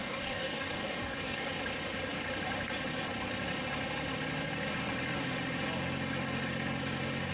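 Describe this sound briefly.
Pro Farm class pulling tractor's diesel engine idling while hooked to the sled.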